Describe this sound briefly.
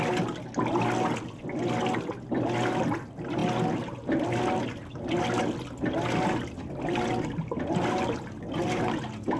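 Hotpoint HTW240ASKWS top-load washer agitating a tub full of water and clothes.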